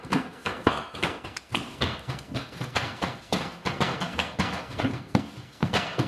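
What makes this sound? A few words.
knocking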